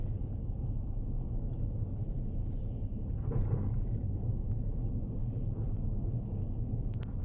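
Steady low rumble of road and engine noise from a moving vehicle, heard from inside it, swelling briefly twice, about halfway through and near the end.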